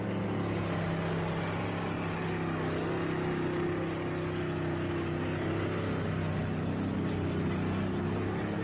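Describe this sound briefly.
Engine of a lifted off-road mud-bogging vehicle on oversized tractor-tread tyres, running hard and steady as it churns through deep mud.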